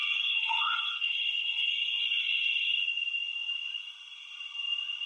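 Nature ambience of a steady, high-pitched insect chorus, joined by a short rising whistled call about half a second in.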